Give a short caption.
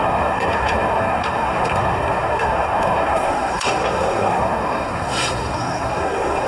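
Light clicks and knocks of cookware and utensils being handled at a camp-stove table, over a steady background rush.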